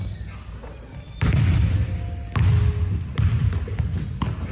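Basketball bouncing on a hardwood gym floor, four dribbles roughly a second apart beginning just over a second in. Each bounce has a deep thud that echoes in the gym.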